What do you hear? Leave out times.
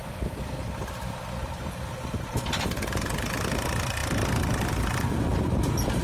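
Diesel engines of a Swaraj 834 XM tractor and a JCB backhoe loader running hard together as the tractor climbs a loose dirt slope.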